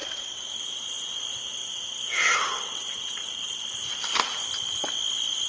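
A chorus of night insects trilling steadily at two high pitches, with footsteps and rustling through dry weeds and brush. A louder swish of brushed vegetation comes about two and a half seconds in, and a couple of sharp snaps follow about four and five seconds in.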